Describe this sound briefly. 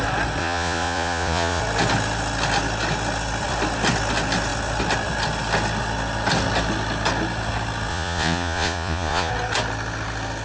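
Yanmar ViO70 mini excavator's diesel engine running steadily while it digs.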